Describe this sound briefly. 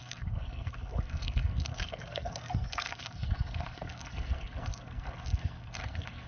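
Kayak paddling: water trickling and splashing off the paddle blades in irregular strokes, with small knocks.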